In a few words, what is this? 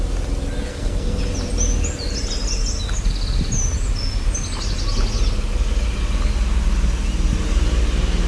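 birds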